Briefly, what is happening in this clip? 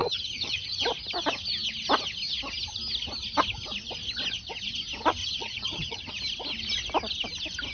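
A flock of young chicks peeping without pause in many short, high, falling chirps, with short clucks from the hens scattered throughout.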